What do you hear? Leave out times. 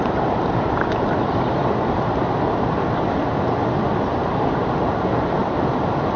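Steady rush of flowing shallow river water close to the microphone.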